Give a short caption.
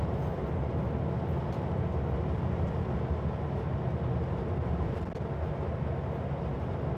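Kenworth W900L semi truck's diesel engine running on the highway, a steady low drone with road noise.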